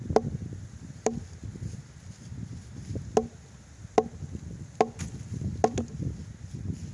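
Tomahawk chopping into wood: six sharp blows at an uneven pace of about one a second.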